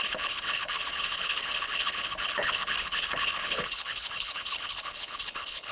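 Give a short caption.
Jeweller's saw cutting through a thin mother-of-pearl piece in quick, steady rasping strokes.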